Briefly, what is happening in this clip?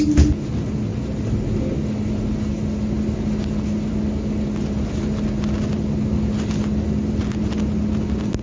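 Cabin noise of a MAZ 205 city bus under way.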